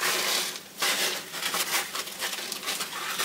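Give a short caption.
Young kittens scuffling and wrestling in a fabric-lined cat bed.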